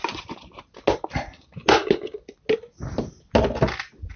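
Hard plastic parts of an oil catch can being handled: several sharp clicks and knocks, the strongest about two seconds in, with brief rustles between them.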